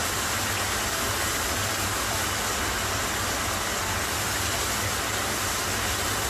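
Salmon steaks sizzling in a frying pan as their fish-sauce marinade boils down over high heat: a steady hiss, with a low steady hum underneath.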